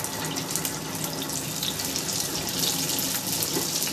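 Momos deep-frying in hot refined oil in a pan: a steady sizzle with many fine crackles as more dumplings go into the oil, the sizzle growing a little louder about halfway through.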